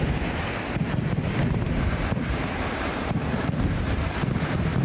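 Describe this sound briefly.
Fireworks barrage of the vedikettu: a continuous rapid rolling of explosions, many sharp cracks over a dense low rumble, with no let-up.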